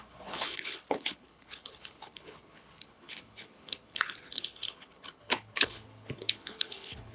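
A cut stencil on transfer tape with its paper backing being handled and rubbed flat onto a denim jacket by hand. It makes irregular small crinkles, crunches and ticks.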